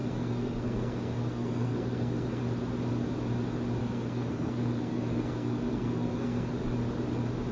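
Encon Imperial 56-inch ceiling fan running steadily at speed: an even motor hum with the rush of air from the blades.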